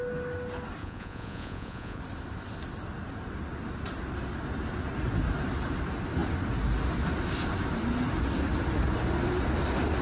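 R62A subway car: the lower note of a two-note falling chime fades out, then the train's wheels and traction motors rumble steadily louder as it gathers speed, with a faint rising motor whine near the end.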